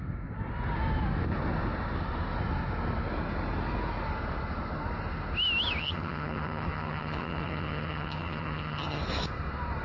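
A 1987 Honda Civic Wagovan running slowly along a snowy dirt road, with steady engine and tyre noise. A brief high squeak comes about six seconds in.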